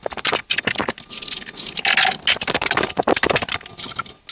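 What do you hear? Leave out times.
Scattered light clicks and scrapes of metal on metal as a reamer or drill in the chuck is handled and drawn out of a freshly reamed hole by hand, with the machine's motor stopped.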